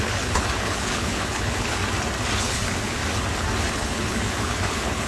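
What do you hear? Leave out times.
Salmon steaks sizzling steadily in a frying pan as they are turned with metal tongs.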